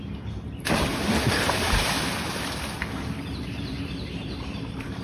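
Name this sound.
splash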